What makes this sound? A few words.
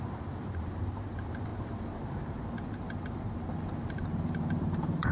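car engine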